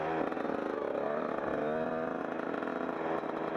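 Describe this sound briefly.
Kawasaki KX 125 single-cylinder two-stroke engine under way, revving up and down over and over, its pitch climbing and dropping through the gears.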